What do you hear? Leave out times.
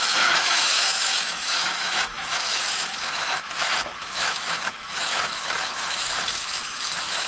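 Wood lathe turning an axe-handle blank as a hand-held turning chisel cuts into the spinning wood, throwing off shavings: a steady, loud scraping hiss broken by many short breaks.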